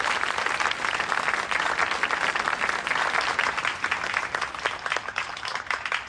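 An audience applauding, many hands clapping together. Near the end a band starts to play.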